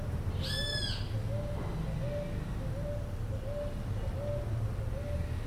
Fundación El Boga. Mompós, Bolívar, Colombia - El patio de El Boga
En la tarde, desde una hamaca en el patio colonial, se escuchan los pájaros y los sonidos distantes de carros y música.